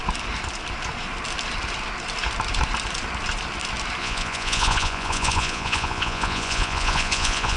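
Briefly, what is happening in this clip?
Mountain bike ridden fast along a dirt forest trail. The tyres roll with a steady rattle of small clicks and knocks over the bumps, and wind rumbles on the microphone.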